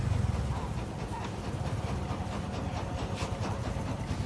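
A low, steady engine rumble, with scattered light clicks and knocks over it.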